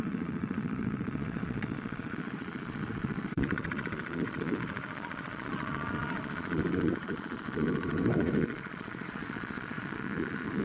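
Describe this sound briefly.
Kubota RT120 two-wheel walking tractor's single-cylinder diesel engine running under load, pulling a trailer of rice sacks through mud.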